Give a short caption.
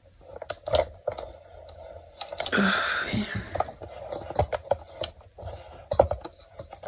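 Irregular clicks, taps and light knocks of small objects being handled.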